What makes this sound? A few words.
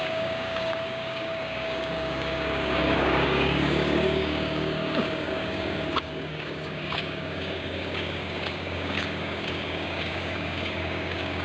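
vehicle engine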